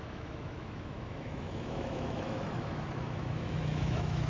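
Motor vehicle engine running with road noise while moving along a street, growing louder in the last second or so.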